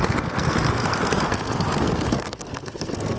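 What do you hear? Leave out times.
Stearman biplane radial engine and propeller running at low taxi power.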